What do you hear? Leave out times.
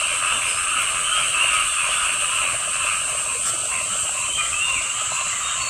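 Steady chorus of calling frogs, a continuous shimmering background with a few faint sharp clicks scattered through it.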